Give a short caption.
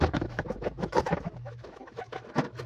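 Objects knocking and clattering as things are handled and shifted about, in a run of irregular sharp knocks and clicks.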